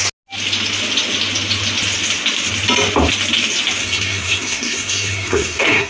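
Fish steaks frying in hot oil in a pan, a steady sizzling hiss, with a short knock about two and a half seconds in and a louder one near the end, after which it goes quieter.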